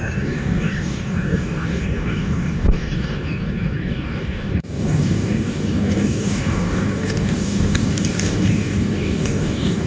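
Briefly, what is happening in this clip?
Outdoor rural ambience.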